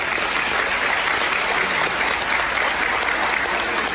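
An audience applauding, with loud, dense, steady clapping from many hands.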